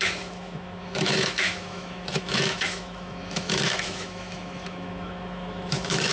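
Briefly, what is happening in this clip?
Kitchen knife cutting down through an onion and knocking on a cutting board, about eight crisp chops, mostly in pairs.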